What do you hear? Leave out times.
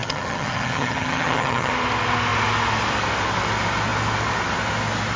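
Chevrolet Monte Carlo coupe driving up toward the microphone, its engine and tyre noise growing louder as it nears.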